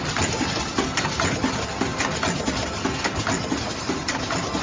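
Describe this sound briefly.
Automatic wet wipe packing machine running at a steady pace: a dense, continuous mechanical clatter of many rapid clicks and knocks.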